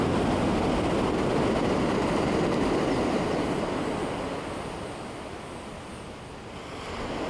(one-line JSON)
{"title": "大溪 南迴公路, Taimali Township - Coast on the highway", "date": "2018-03-28 09:44:00", "description": "Coast on the highway, Bird cry, Sound of the waves, Traffic sound\nZoom H2n MS+XY", "latitude": "22.47", "longitude": "120.95", "altitude": "18", "timezone": "Asia/Taipei"}